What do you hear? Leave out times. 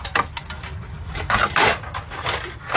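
Stainless steel plates of a Bushbox XL folding stove clinking and clattering as they are handled.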